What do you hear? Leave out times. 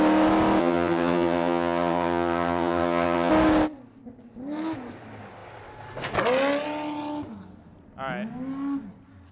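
Off-road trophy truck engine revving up and down over and over as it is driven hard round a dirt course. It holds two long stretches of loud, steady high revs, and the sound changes abruptly between them.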